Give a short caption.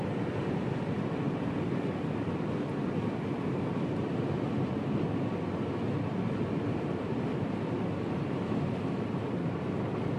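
Steady road and engine noise inside the cabin of a car driving at highway speed.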